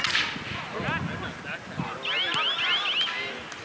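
Field hockey sticks cracking against the ball in play, a sharp clack just after the start and another about two and a half seconds in, amid high-pitched shouting and calling from players and spectators.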